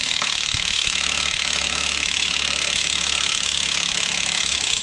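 Cordless impact wrench hammering steadily on the forcing screw of a differential bearing puller, drawing a stubborn carrier bearing off a Ford 8.8 limited-slip carrier. It runs without a break and stops about five seconds in.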